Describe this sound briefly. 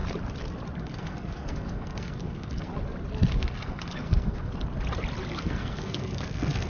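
Wind and water noise on open water from a kayak.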